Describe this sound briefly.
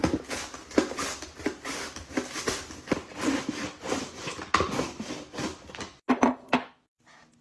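Vegetables being cut on a plastic mandoline slicer over a clear catch box: runs of quick scraping strokes as carrot and onion are pushed across the blade, broken by sharp clicks and knocks as the plastic parts and containers are handled.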